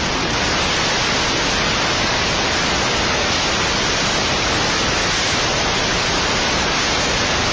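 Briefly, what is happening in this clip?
Loud, steady static hiss, an even wash of noise that switches on abruptly just before and holds flat throughout. It is typical of a webcam microphone's audio glitching into static, and it drowns out any other sound.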